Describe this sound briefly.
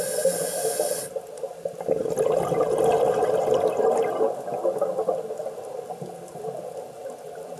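Scuba diver breathing through a regulator, heard underwater: long stretches of rushing, bubbling exhaled air, with three short high-pitched hisses of inhalation.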